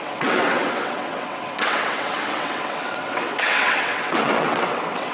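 Hockey goalie's skates and leg pads hitting and scraping the ice during crease movement drills: four sudden scrapes, each trailing off in a hiss, about a second or two apart.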